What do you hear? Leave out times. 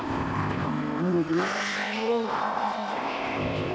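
Several performance cars accelerating hard past, one after another. Each engine's note rises in pitch and drops back at every gear change.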